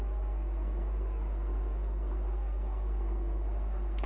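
Steady low hum with faint, even water bubbling: a running aquarium's filtration and water movement.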